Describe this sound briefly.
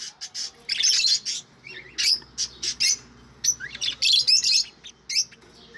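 Caged budgerigars chirping and warbling in quick, broken bursts of chatter.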